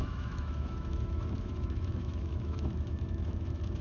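Car driving along a wet road, heard from inside the cabin: a steady low rumble of engine and road noise.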